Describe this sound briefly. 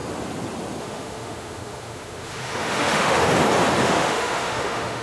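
Waves washing ashore.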